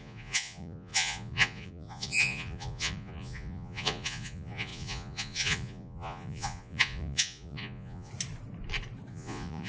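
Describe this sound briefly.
Irregular sharp clicks and clacks of small plastic parts being handled and unclipped inside a UV printer's print-head carriage, over a low steady hum.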